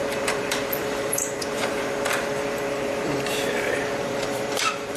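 Small clicks and taps of hands working among the wiring and tubing inside the base of a Leica CM1850 cryostat, with one sharper click near the end, over a steady background hum.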